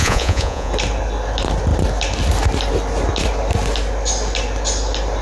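Pages of a hardback comic book being turned and handled: a paper swish right at the start, then a few light clicks and taps, and in the second half soft hissy sounds repeating a few times a second.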